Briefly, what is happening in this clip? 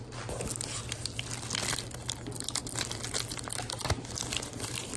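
Clear plastic candy bag crinkling as hands twist its top closed.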